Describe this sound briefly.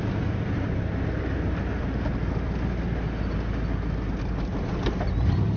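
1988 Chevrolet pickup truck's engine running while driving, with road and body rattle.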